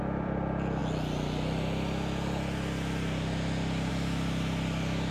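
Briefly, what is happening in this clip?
Four-stroke petrol inverter generator (MaXpeedingRods MXR4500i) running steadily.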